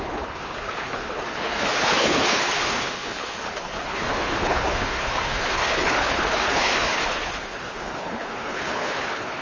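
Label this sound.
waves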